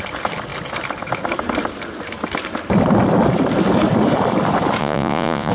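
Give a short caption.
Mountain bike rolling along a dirt singletrack, with tyre noise on the trail and rapid small clicks and rattles from the bike.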